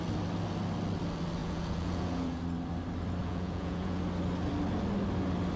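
Vehicle engine running hard at speed, loud and steady with a low hum. It cuts in abruptly just at the start.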